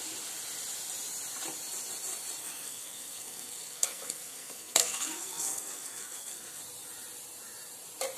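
Gulab jamun dough balls deep-frying in hot oil, a steady sizzle that slowly fades. A metal slotted ladle clinks sharply against the kadai three or four times as the fried balls are scooped out, loudest about four and a half seconds in.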